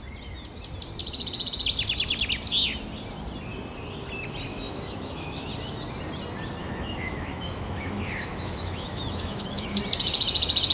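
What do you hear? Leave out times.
Birds singing over a low steady background noise.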